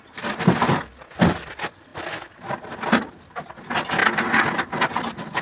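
Small objects being handled and set down: about three sharp knocks, with rustling between them and longer rustling in the second half.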